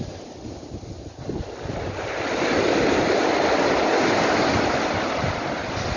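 Small waves breaking and washing up a sand beach: one wash swells about one and a half seconds in and fades slowly. Wind buffets the microphone throughout.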